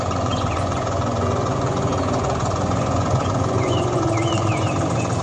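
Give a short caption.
Tractor engine sound running steadily, with short high chirps scattered through it.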